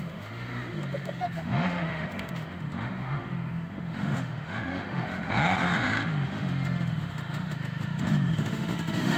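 Dirt bike engines on the track, among them a brand-new Husqvarna 250 two-stroke, revving up and dropping back over and over as the riders work through the gears. The sound grows louder near the end as the bikes come closer.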